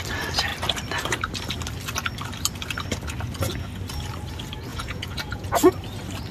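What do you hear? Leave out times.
Newborn Jindo puppies nursing: soft grunts and a faint squeal, with small suckling smacks and clicks scattered throughout.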